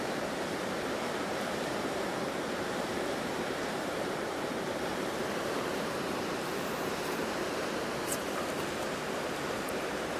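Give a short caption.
Steady rush of a fast-flowing river, an even wash of moving water.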